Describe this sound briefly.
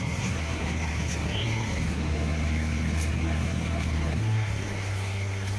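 Mini Cooper's engine idling steadily just after being started.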